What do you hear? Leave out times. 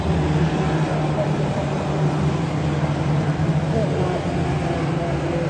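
A pack of ministox, Mini-based stock cars, racing: several small engines running hard at once.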